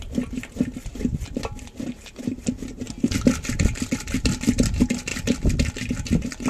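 Wooden hand churn spun back and forth in a clay pot of yogurt, its star-shaped dasher sloshing and beating the yogurt in a fast, even rhythm of soft thumps. It turns splashier about halfway through as the yogurt froths up.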